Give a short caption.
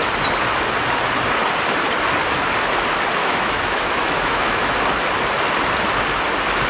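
River water running over rocks in a steady, even rush.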